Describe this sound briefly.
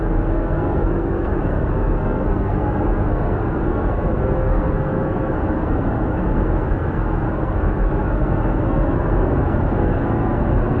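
A car driving, heard from inside the cabin: steady road and engine noise.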